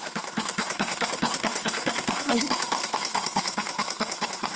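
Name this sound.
Stirling engine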